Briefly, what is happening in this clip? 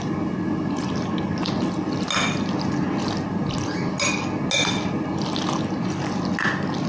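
A spoon stirring creamy macaroni salad in a glass bowl: soft wet squelching of the dressing, broken by a few sharp clinks of the spoon against the glass.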